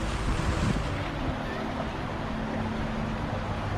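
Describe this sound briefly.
Fountain jets splashing into a stone pool: a steady rushing hiss of falling water.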